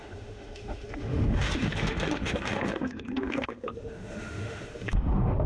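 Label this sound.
air bubbles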